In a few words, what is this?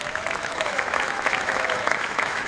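applause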